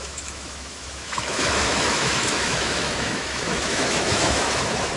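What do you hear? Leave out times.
Sea surf washing against a rocky shore.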